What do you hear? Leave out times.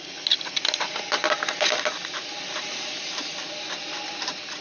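Sherline milling machine's spindle running steadily as a drill bit cuts into a block of 4140 pre-hard steel: a loud, even motor whine over a hiss.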